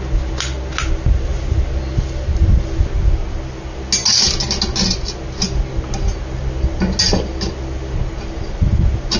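Steel parts being handled and set down on a grinder cutting stand: scattered metal clinks and clatter. The loudest rattle comes about four seconds in, with another sharp knock about seven seconds in.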